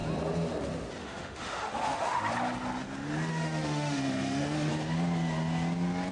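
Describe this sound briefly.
Small hatchback rally car's engine running at high revs, its pitch dipping and rising as the car is thrown through tight turns.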